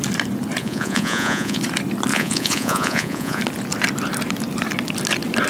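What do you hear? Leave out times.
A dog chewing and biting on a piece of pork skin, a run of short clicks and crunches.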